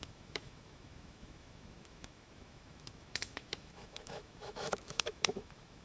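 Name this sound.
knife cutting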